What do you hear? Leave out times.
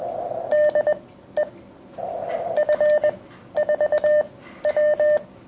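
Morse code from a Weber Soda Pop 40 m CW transceiver through a small speaker.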